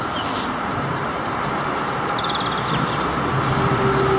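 Diesel locomotive approaching, its engine rumble slowly growing louder, with a steady hum joining about three and a half seconds in. Birds chirp briefly twice.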